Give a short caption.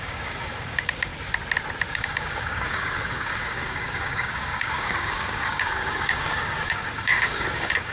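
Irregular light clicks and ticks, some singly and some in quick runs of several, over a steady background chirring of crickets.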